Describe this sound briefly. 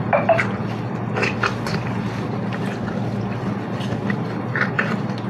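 Wet squelching of a raw, marinated whole chicken being handled with plastic-gloved hands as a squeezed lemon half is stuffed into its cavity. A few short squishes are scattered through it.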